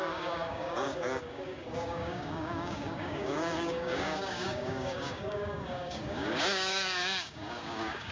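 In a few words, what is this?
motorcycle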